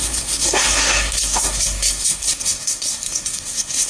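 Toothbrush bristles scrubbing a Tri-Meter's pH probe in quick back-and-forth strokes, several a second, to clear off old nutrient residue. The scratching is faint, a little louder about half a second in, and fades near the end.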